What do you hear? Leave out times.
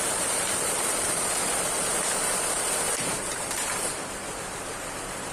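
Steady machine noise of an embroidery workshop, a continuous whirring hiss with a low hum under it, broken by a few light knocks as the fabric and the loose rails on the machine table are handled.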